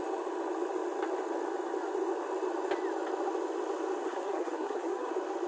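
JCB 3DX backhoe loader's diesel engine running steadily while the backhoe digs, heard as an even, noisy drone. Two faint clicks, about a second and a half and two and a half seconds in.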